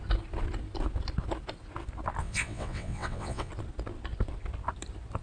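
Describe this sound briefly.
Close-miked chewing and crunching of a mouthful of food, with many irregular sharp clicks.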